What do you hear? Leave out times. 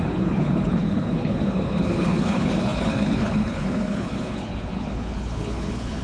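Light-rail tram running along its track.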